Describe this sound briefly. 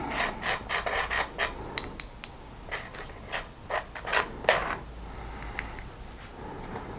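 Wooden stick scraping and spreading glue across a styrene sheet.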